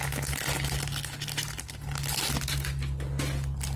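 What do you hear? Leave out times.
Plastic foil wrapper of a Panini Mosaic football card pack crinkling in the hands as it is handled and torn open, in irregular crackling bursts.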